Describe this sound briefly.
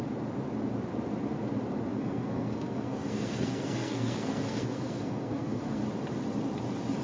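Car driving on a paved road, heard from inside the cabin: a steady low rumble of engine and tyres.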